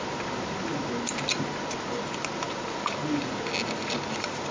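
Small pointed craft scissors snipping into die-cut decoupage paper: a handful of faint, sharp, separate snips a second or so apart, over quiet room tone.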